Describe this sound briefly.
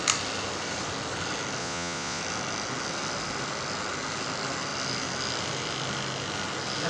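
Cordless electric pet clipper running steadily as it shaves a Persian cat's fur.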